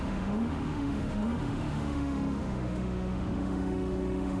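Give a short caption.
Alfa Romeo GTV6 race car's Busso V6 engine under hard driving, heard from inside the cockpit.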